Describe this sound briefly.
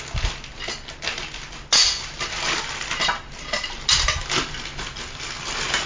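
Plastic wrapping crinkling as it is cut with scissors and pulled off a white tubular wall-mounted clothes rack. Irregular rustling is mixed with clicks and clinks as the rack's parts are handled, and there are a few louder swishes and knocks.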